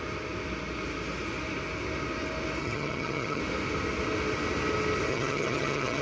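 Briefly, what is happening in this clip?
Train approaching, its rumble growing steadily louder.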